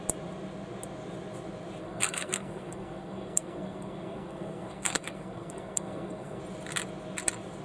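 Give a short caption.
Small plastic Lego-compatible bricks clicking and snapping together as plates are pressed on by hand. The clicks come one at a time or in quick clusters, over a steady low hum.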